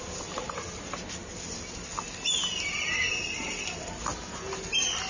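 Dry cement lumps crumbling in gloved hands, with soft crackles and small clicks as pieces break and powder and crumbs pour into a plastic bucket. Two short high chirping calls come in, about two and four and a half seconds in.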